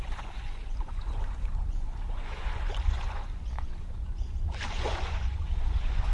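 Wind rumbling on the microphone, with small waves lapping softly at the shore of a calm lake every second or two.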